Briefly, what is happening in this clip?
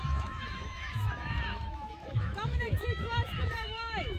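Overlapping shouts and calls from players and spectators at a children's touch rugby game.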